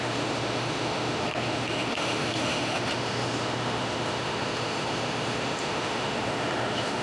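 Reef aquarium's filtration running: water trickling steadily from the hang-on-back filter outflows over a low steady hum from the pumps, with a few light clicks about one to three seconds in.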